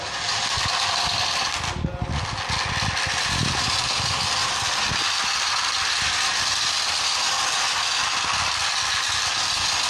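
Small electric motor and plastic gearbox of a toy remote-control car whirring steadily as it drives on a hard floor. It briefly cuts out near the start and again about two seconds in, then runs on without a break.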